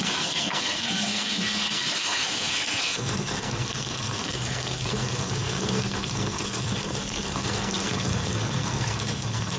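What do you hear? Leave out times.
Water from a garden hose spraying onto a plastic television cabinet.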